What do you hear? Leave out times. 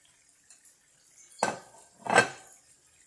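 Beef kofta balls being set one by one into a pan of thick masala, with only faint small ticks.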